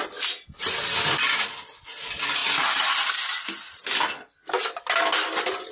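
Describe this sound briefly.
Rusty scrap metal clanking, clinking and scraping as pieces in a junk pile are shifted by hand.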